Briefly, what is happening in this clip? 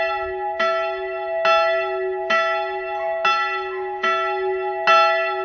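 A single swinging church bell tolling with steady, evenly spaced strokes, each ringing on into the next. This is the one-bell pre-ringing that calls to a service half an hour before it begins.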